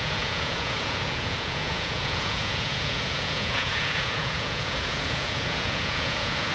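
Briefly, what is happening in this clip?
C-17 Globemaster III's four Pratt & Whitney F117 turbofan engines running loud and steady as the airlifter rolls on the runway.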